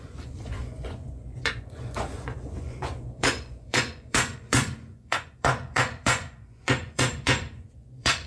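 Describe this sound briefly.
Hammer blows driving a new suspension bushing into a trailing arm's eye.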